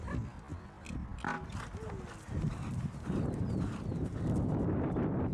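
Horse's hooves on grass turf as it lands over a show jump and canters on, the hoofbeats growing louder in the second half.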